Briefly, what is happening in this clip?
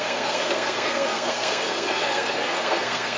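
Steady running and trickling water of an aquarium's circulation, an even hiss that does not change.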